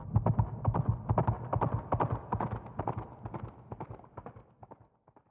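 Horse hoofbeats: a quick run of clopping strikes that fades away and stops about five and a half seconds in.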